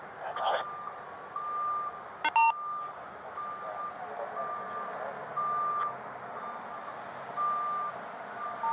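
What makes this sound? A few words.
reversing alarm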